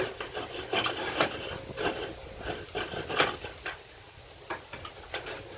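Scattered light clicks and taps of hand work on aluminium screen frames as insect screening is fitted, coming irregularly about once or twice a second.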